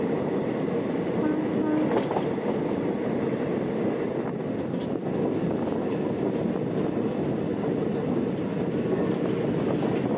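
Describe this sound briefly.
Indian express passenger train running with a steady rumble and occasional wheel clicks.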